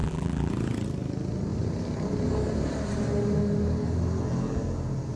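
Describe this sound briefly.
A motor engine running loudly and continuously, its pitch wavering up and down unevenly as the revs change.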